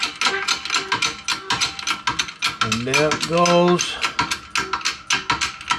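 Rapid, even mechanical clicking, about five a second, with a short ringing note on each click, from the bearing press being worked to force down the PTO clutch pack's spring and retainer. About two and a half seconds in, a pitched sound rises and then holds for about a second.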